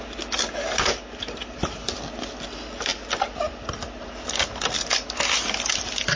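A cardboard toy box being opened by hand: the flaps and the packaging inside scrape and click in an uneven run of sharp taps, the loudest a little after a second in.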